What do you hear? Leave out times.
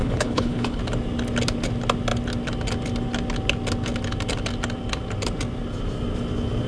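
Steady electrical hum of a few held tones.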